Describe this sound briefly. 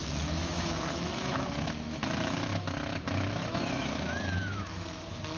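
Several demolition derby cars' engines revving hard at once, their pitches rising and falling over one another.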